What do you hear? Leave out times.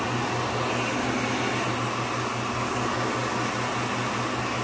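World Dryer Model A cast-iron push-button warm-air hand dryer starting with a press of its button and running steadily. The blower sends out a rush of air over a steady low motor hum.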